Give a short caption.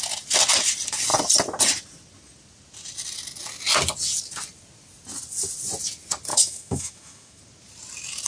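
Scissors snipping through paper in short bursts, mixed with paper rustling and handling.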